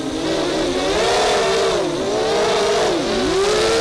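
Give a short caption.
FPV racing quadcopter's four 2206 2000 kV brushless motors on 5-inch bullnose props whining loudly. The pitch keeps rising and falling as the throttle is worked, dipping sharply several times.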